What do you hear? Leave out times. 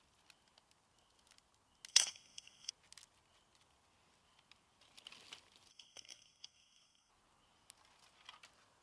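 Dry sticks snapping and clacking as they are laid into a stone fire ring.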